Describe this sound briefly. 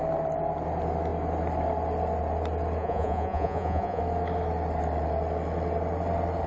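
UAZ-469 off-roader's engine running steadily under load as the vehicle crawls uphill through mud, a low drone with a steady whine above it.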